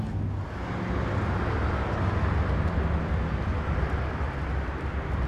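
Street traffic: a vehicle's steady engine rumble and road noise, building about half a second in and holding steady.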